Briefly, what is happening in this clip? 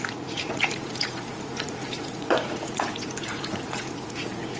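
Silicone spatula stirring a thick chili mixture of ground turkey, beans and tomatoes in a crock pot's ceramic insert: irregular soft wet squelches and clicks.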